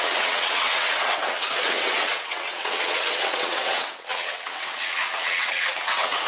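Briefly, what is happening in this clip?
Balloon inflator blowing air through its hose into a 160 modelling balloon: a steady rush of air.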